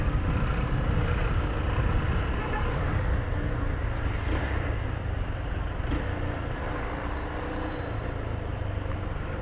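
A Yamaha Fazer 250's single-cylinder engine running steadily at low speed as the motorcycle filters between queued cars, heard with wind rush and traffic noise.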